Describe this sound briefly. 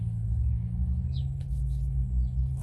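A steady low motor rumble with a constant hum.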